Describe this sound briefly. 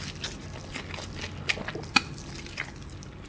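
Close-miked eating of a sauce-coated fried chicken drumstick: crisp crunching bites and wet chewing as the meat is pulled off the bone.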